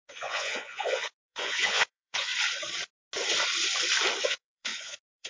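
Water splashing and sloshing as a person wading waist-deep sweeps his arms through a pool. The sound comes in short stretches broken by abrupt dropouts to silence.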